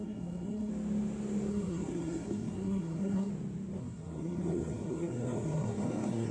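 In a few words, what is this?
vehicle engine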